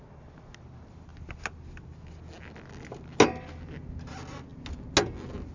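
Metal clanks of a Jeep Patriot's hood being unlatched and lifted: a few light clicks, then a loud sharp ringing clank about halfway through and a second sharp clank about two seconds later.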